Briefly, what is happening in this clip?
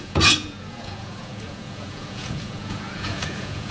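Meat cleaver knocking against a thick plastic cutting board while a fish is cleaned.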